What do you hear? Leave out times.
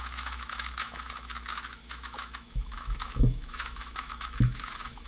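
Rapid runs of clicking from a speedcube being turned by hand, in two long spells. A few low thumps come in between.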